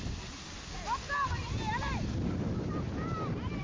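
Wind buffeting the camera microphone, a steady low rumble, with brief voices calling out about a second in, around two seconds in, and again near the end.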